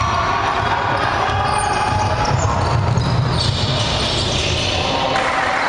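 Basketball game sounds echoing in a sports hall: the ball bouncing on the wooden court amid players' footsteps, with a constant wash of noise.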